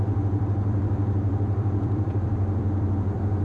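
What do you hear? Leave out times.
Twin propeller engines of a Diamond DA42 running steadily at full power in a go-around: a low, even drone with a fast, regular throb.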